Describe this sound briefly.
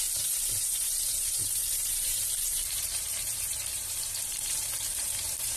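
Hot oil sizzling steadily around a large piece of meat searing in a pan, with a few light knocks here and there.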